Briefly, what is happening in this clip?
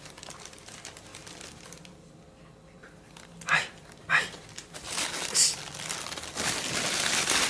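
Thin plastic grocery bag crinkling and rustling as a kitten rummages inside it.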